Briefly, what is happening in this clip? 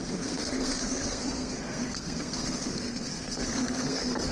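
Mountain bike riding down a wet, muddy trail: a steady rush of tyres through the mud, with scattered knocks and rattles from the bike over bumps.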